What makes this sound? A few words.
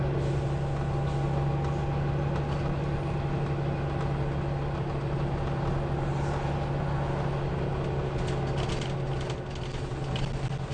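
bus engine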